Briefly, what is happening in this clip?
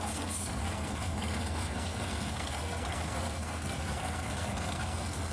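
Drag-race engines of a black Oldsmobile G-body and a red 1960s Pontiac idling loudly and steadily side by side at the starting line, with a deep low hum and no revving.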